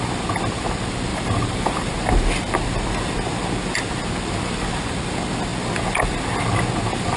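Small waves lapping against a kayak's hull, faint, with a few short slaps and ticks scattered through, the sharpest about five and a half seconds in.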